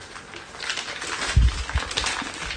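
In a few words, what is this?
tissue paper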